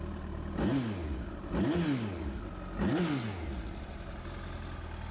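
Kawasaki ZZR1400's inline-four engine idling and blipped three times on the throttle. Each rev climbs quickly and falls back to idle, the three about a second apart, and then it settles to a steady idle.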